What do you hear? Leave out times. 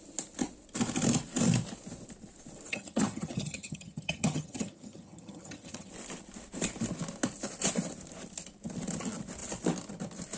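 Plastic wrap on a cardboard box crinkling and tearing as it is cut open with scissors, with irregular scratches, snips and knocks of the cardboard.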